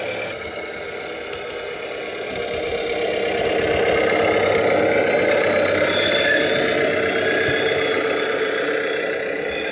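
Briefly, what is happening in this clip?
DCC sound decoder in a model GWR parcels railcar playing a 1930s German railcar engine sound through the model's small speaker.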